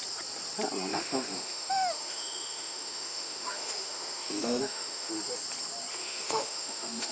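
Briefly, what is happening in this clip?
A steady, high-pitched chorus of insects droning without a break. Short, lower sounds come and go a few times over it.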